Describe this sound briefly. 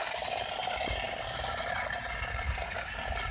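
Toy-grade Tyco RC Lightning McQueen car driving over concrete: its small electric gear motor and plastic wheels run steadily, louder when the car is close and fainter as it moves farther off.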